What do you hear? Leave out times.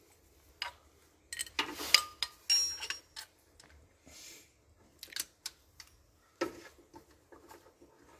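Metal hand tools clinking and clicking against engine parts during belt-drive work from underneath the car.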